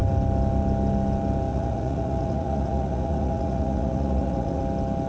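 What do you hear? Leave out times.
Quail egg incubator's automatic egg-turning motor running with a steady mechanical hum as the egg tray slowly tilts.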